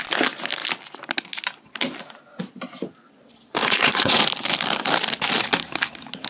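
Clear plastic bag crinkling and rustling as it is handled, in two bouts with a short pause in the middle; the second bout, about three and a half seconds in, is the densest and loudest, and a few sharp crackles come near the end.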